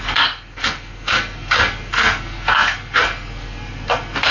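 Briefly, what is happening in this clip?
Kitchen knife chopping pistachios on a plastic cutting board.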